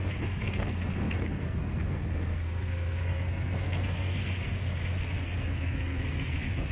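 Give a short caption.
Kawasaki Z750's inline-four engine running steadily at riding speed.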